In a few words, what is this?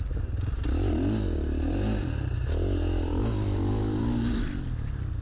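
dirt bike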